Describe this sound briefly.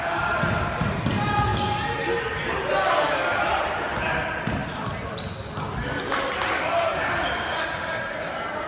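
Live sound of a basketball game in a gymnasium: voices of players and people courtside echoing in the hall, with a basketball bouncing on the court.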